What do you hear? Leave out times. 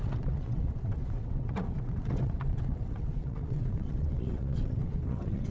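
Steady low rumble of road and engine noise heard from inside a moving car.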